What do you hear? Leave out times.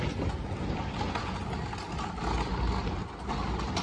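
Outdoor city ambience on an elevated footbridge: a steady low rumble.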